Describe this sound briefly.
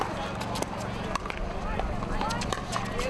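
Pickleball paddles hitting a plastic ball during doubles rallies: sharp pops at irregular spacing, some nearer and louder, others from surrounding courts. Voices chatter around them, over a low rumble.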